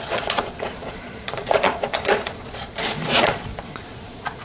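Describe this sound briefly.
3D-printed plastic hood of an RC snowmobile being handled and fitted onto its chassis: scattered light plastic clicks and knocks as it is hooked on at the front and pressed down.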